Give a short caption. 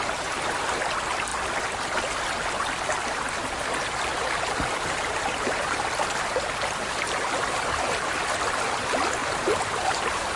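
Steady trickling, bubbling water with a fine crackle.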